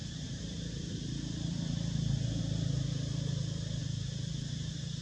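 Engine hum of a passing motor vehicle, growing louder about one and a half seconds in and fading toward the end, over a steady high hiss.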